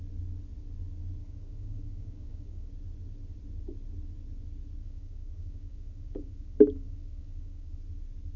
Condensation had formed on the metal roof of the South Gateway Pavilion at Coler Mountain Bike Preserve. This is a geophone recording from the wood trim on the floor of the pavilion of water droplets landing on it from the roof.